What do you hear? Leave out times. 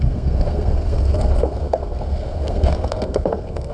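Mountain bike riding down a dusty dirt trail, heard from a camera on the bike: wind rumbling on the microphone, tyres running over dirt and loose stones, and frequent sharp rattles and knocks as the bike jolts over bumps.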